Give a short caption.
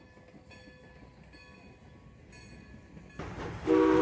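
Steam locomotive's Lunkenheimer 6-inch chime whistle blowing a series of loud blasts, each a chord of several notes.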